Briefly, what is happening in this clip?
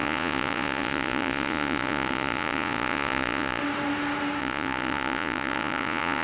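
Boeing 747 jet engines.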